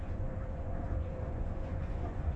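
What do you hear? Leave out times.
Tokyo Monorail train running, heard from inside the car: a loud, steady low rumble of the rubber-tyred car on its concrete guideway beam.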